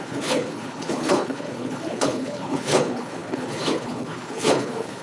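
Felt-tip marker writing on paper over a hard table: short scratchy strokes, about one a second.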